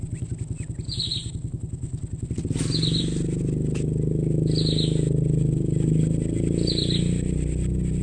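A motorcycle engine running close by, its low pulsing note turning into a steadier, louder drone about two and a half seconds in. A bird gives a short high call about every two seconds over a steady high insect buzz.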